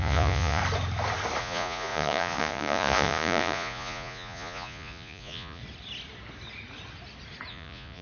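Elephant calf sloshing and splashing as it rolls in a shallow mud pool, busiest in the first few seconds and then quieter. A low steady hum fades out in the first second.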